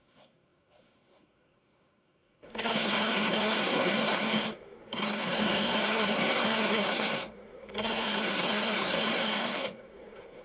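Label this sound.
wood lathe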